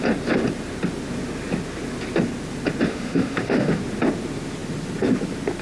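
A dozen or so light, irregular metal clicks and knocks from a cargo rail and roller assembly being handled and set into position on its floor fittings.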